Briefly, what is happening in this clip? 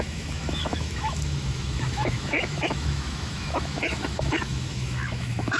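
Mallard ducks quacking in a flock, in runs of rapid calls that come and go.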